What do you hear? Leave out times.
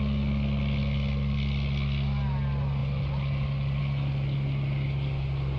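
Diesel engine of a sand-laden steel cargo boat running steadily under heavy load, a deep drone with several engine tones held throughout, the boat pushing against strong current through a sluice gate.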